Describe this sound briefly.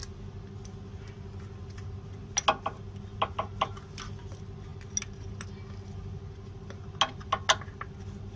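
Sharp clicks and taps of a plastic oil filter wrench being fitted and adjusted around a car's spin-on oil filter canister, in a few short clusters.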